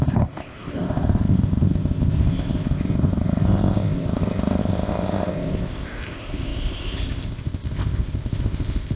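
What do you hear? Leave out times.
Bajaj Pulsar 180's single-cylinder engine running through a loud aftermarket M4 exhaust with a fast, even beat.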